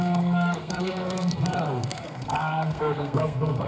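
A man's voice talking, with a long drawn-out word at the start; the words are not clear.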